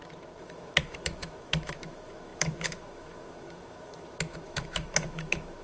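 Computer keyboard typing: faint keystrokes in three short clusters, the last cluster the busiest, with a pause between them.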